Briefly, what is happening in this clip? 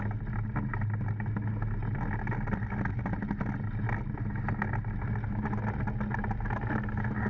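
DN iceboat running fast over ice: the runners on the ice make a loud, steady rumble carried through the wooden hull, with scattered sharp clicks from the ice surface.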